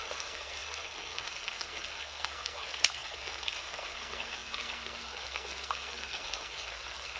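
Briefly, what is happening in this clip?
Shallow stream rushing over rocks.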